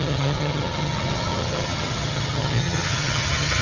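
Maruti Suzuki Alto hatchback driving through floodwater across the road, its engine running. A hiss of water spray grows louder near the end as the car comes closer.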